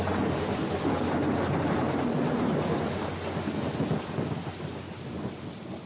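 Thunderstorm: a low rumble of thunder over rain, fading away steadily.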